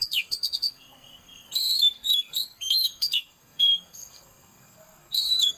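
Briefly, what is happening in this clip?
An Oriental magpie-robin (kacer) singing loud bouts of quick, varied whistled phrases with short pauses between them.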